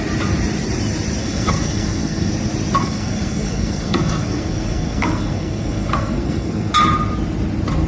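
Hands grabbing horizontal wall-mounted bars one after another as a man climbs a building's wall: a short sharp knock with a brief ring roughly once a second, the loudest near the end, over a steady low background rumble. It opens with a brief louder rush as he jumps up and catches the bars.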